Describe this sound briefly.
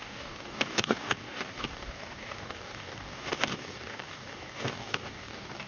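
Scattered short slaps and rustles, some in quick pairs, as a large carp is handled and pinned down on grass, over a steady hiss.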